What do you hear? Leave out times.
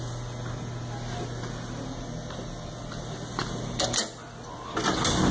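A steady low electrical hum.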